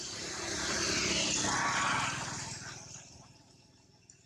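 A vehicle passing by: a rush of noise that swells, peaks about two seconds in and fades away.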